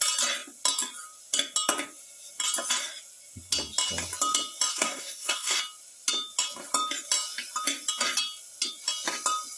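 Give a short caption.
A spoon stirring and scraping onions and shallots frying in oil in a stainless steel pan, with rapid clinks of metal against the pan. Under the stirring is a faint sizzle.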